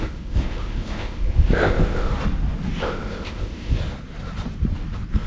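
Wind buffeting the microphone, a steady low rumble that gets much louder near the end.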